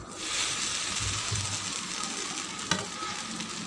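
Butter sizzling on a hot dosa griddle as stuffed bread sandwiches are set down into it, the sizzle swelling about half a second in and then holding steady. A light tap about three seconds in.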